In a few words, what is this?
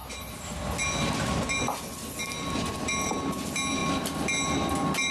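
freight train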